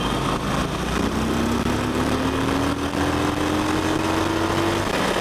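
Harley-Davidson Forty-Eight's air-cooled V-twin running under way through its stock mufflers, fairly quiet for a Harley. A tone climbs steadily in pitch from about half a second in and stops shortly before the end, as the bike gathers speed.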